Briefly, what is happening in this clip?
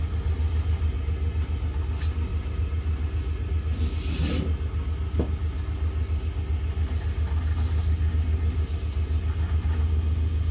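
Small wood lathe running with a steady electric-motor hum while a turning tool takes light cuts on a spinning mother-of-pearl pen blank.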